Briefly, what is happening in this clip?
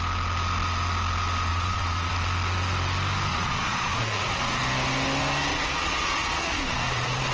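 Motorcycle engine at speed under wind noise, heard from on board.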